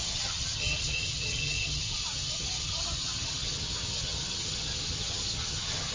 甲蟲公園, Zhongli Dist., Taoyuan City - in the Park
in the Park, traffic sound, Cicadas, Garbage clearance time, Binaural recordings, Sony PCM D100+ Soundman OKM II